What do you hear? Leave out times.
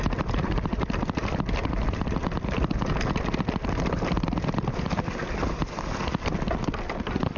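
Mountain bike being ridden over a rough dirt trail: a steady, dense clatter of tyres and rattling bike parts, with wind on the microphone.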